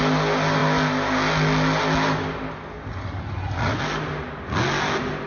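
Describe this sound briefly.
Monster trucks' supercharged V8 engines, loud.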